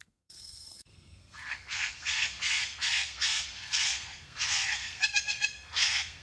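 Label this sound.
sheep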